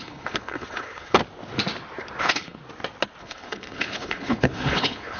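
Skateboard on 3D-printed wheels rolling over concrete, with a run of sharp clacks from the board and trucks. The loudest clacks come right at the start and about one and a half seconds in.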